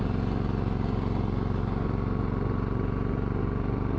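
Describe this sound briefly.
Gasoline engine of a two-stage snowblower running steadily under load while the auger and impeller throw snow out of the chute.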